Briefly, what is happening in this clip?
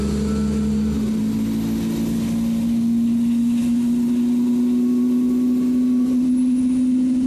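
Alexander Dennis Enviro 200 single-deck bus heard from inside the passenger saloon, its engine and automatic drivetrain making a steady drone while under way.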